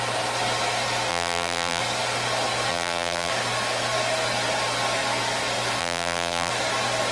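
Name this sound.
hair dryer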